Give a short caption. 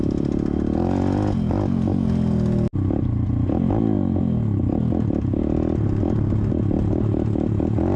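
Pit bike's small single-cylinder four-stroke engine revving up and down again and again while being ridden, heard close up from the rider's helmet.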